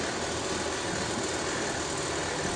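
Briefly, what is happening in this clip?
Steady, even background noise: a constant machine-like hum and hiss with no voices and no distinct events.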